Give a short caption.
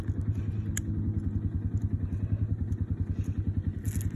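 An engine idling steadily: a low, even rumble with a fast regular pulse, with a few faint sharp clicks over it.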